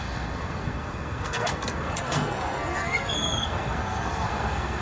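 A bar's metal street door clicks at its latch a few times, about one and a half to two and a half seconds in, then gives brief faint squeaks as it opens. Under it runs a steady low rumble of city traffic.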